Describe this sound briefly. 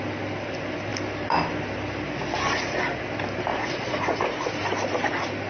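Spoon beating thick gram-flour batter in a bowl: quick wet slaps and taps of the spoon against the bowl.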